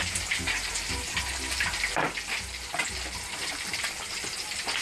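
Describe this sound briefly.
Fish frying in hot oil in a wok, a steady sizzle.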